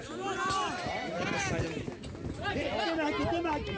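Several people shouting and calling out over one another around a small-sided football match, with a couple of sharp knocks in the first half.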